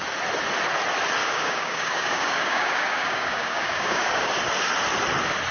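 Surf washing onto the beach, a steady hiss without any clear individual wave breaks.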